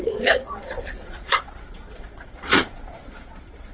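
Three short, sharp clicks over quiet classroom background, about a second apart; the third is a fuller knock.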